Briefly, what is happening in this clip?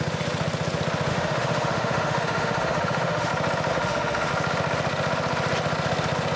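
Small motor driving a bamboo river raft, running steadily with a rapid even chug.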